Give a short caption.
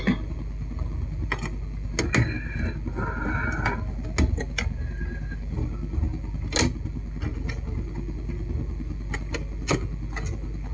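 A screwdriver and small screws clicking and knocking against a satellite receiver's metal chassis and power-supply circuit board as the board is screwed down.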